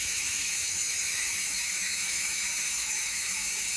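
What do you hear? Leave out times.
Electric angle grinder with a diamond cutting disc running and cutting into a concrete step: a steady, loud, high-pitched grinding.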